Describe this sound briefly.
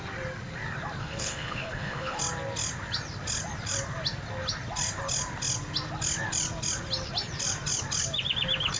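Sedge warbler singing: long runs of fast chattering trills and rapidly repeated high notes, broken by brief pauses.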